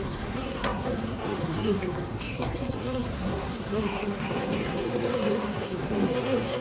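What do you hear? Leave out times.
Steady buzzing drone of many flying insects.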